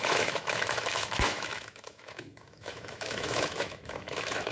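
Metallised plastic chips packet crinkling in irregular rustling bursts as it is handled and pulled open by hand, with a short sharp click about one and a half seconds in.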